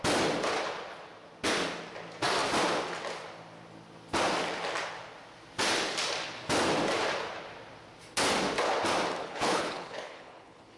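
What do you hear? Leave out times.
Gunfire in an indoor shooting range.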